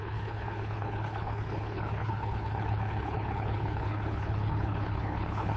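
Tractor engine running steadily with a low, even throb while it powers a log splitter, growing slightly louder toward the end.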